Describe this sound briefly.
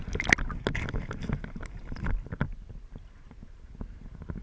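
Stream water sloshing and gurgling around a camera dipped under the surface, with many irregular knocks and splashes and a rumble that swells and fades.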